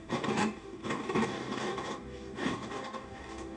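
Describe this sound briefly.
Hand carving gouge paring white pine.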